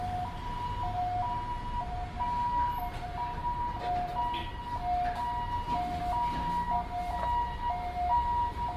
龜山黃昏市場, Taoyuan City - Evening market
Evening market, Traffic sound, ambulance
Taoyuan City, Taiwan